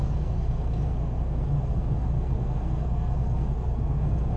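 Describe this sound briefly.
Freightliner Cascadia semi truck's diesel engine running, a loud steady low rumble heard from inside the cab.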